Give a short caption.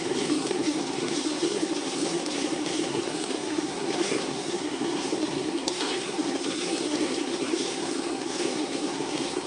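Diced beef, onion, peppers and garlic sizzling in a hot skillet as a wooden spatula tosses and scrapes through them, over a steady low hum.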